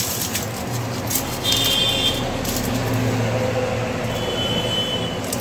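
Steady low hum of a motor vehicle or traffic running outside, swelling a little about a second in and again around three seconds. Faint crinkling of aluminium foil being handled, and two short high-pitched tones, one about two seconds in and one near the end.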